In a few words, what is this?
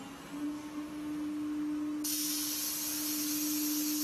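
CNC saw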